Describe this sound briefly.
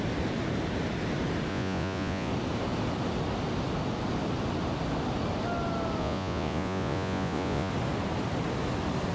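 Big whitewater rapid in a narrow rock gorge: a loud, steady, unbroken rush of churning water.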